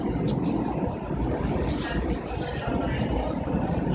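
Inside a Renfe Civia electric commuter train running at speed: a steady rumble of wheels on rail and carriage noise, with a couple of brief clicks.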